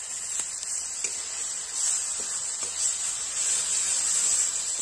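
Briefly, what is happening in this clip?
Ground spice masala frying in hot oil in a steel kadhai, a steady sizzle as a steel spatula stirs it, with faint scrapes of the spatula.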